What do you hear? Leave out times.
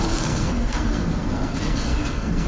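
Lamb chop and beef sizzling on a hot teppanyaki steel griddle, with metal spatulas working on the plate, over a steady low rumble.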